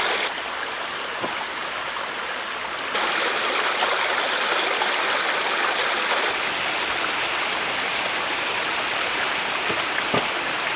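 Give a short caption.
River water rushing and flowing over stones: a steady rush that jumps in level and tone several times.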